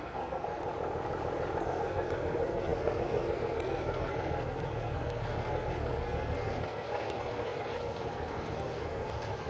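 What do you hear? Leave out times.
Class 37 diesel locomotive hauling coaches, its engine running steadily under load with train noise as it approaches.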